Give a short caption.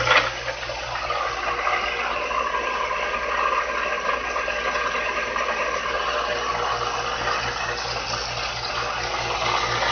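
Water spraying hard out of an open fitting on freshly primed PVC well piping, over the steady hum of a newly started Pacific Hydrostar 1 HP shallow-well pump motor.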